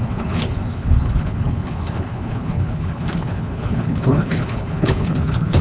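Keys jangling and clicking in a door lock over a steady low rumble, with a few sharp metallic clicks. The key fails to open it because the lock has been changed.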